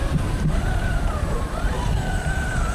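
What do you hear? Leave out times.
Motor of a radio-controlled Baja Bug whining thinly as the car creeps across sand, its pitch wandering up and down with the throttle. Wind rumbles on the microphone, and there are a couple of soft thumps early on.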